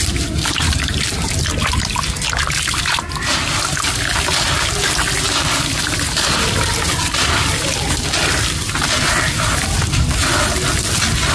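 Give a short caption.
Soft, dusty cement lumps crushed by hand and crumbling into a basin of water: steady splashing and sloshing as powder and crumbs fall in, with scattered small crunches.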